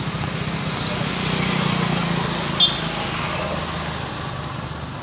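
An engine running steadily, a low hum with a fast even pulse, with a few short high chirps over it near the start and about three seconds in.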